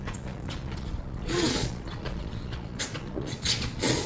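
Rice noodles of a bowl of pho being slurped and chewed: one slurp about one and a half seconds in, then several quick slurps in the second half.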